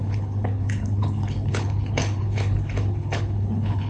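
Close-up mouth sounds of chewing a mouthful of raw shrimp and garlic: irregular wet clicks and smacks over a steady low hum, with one sharper click near the end.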